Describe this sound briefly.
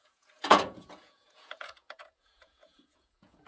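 Knocks and clicks of a Husqvarna 572 XP chainsaw being handled while a full-wrap handle is fitted.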